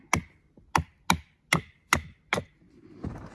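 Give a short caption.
A wooden baton strikes a wooden wedge driven into a knife cut in a block of wood, splitting the wood.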